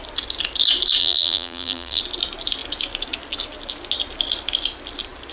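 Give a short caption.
Hedgehog chewing a wart-biter bush cricket: faint, irregular crunching clicks.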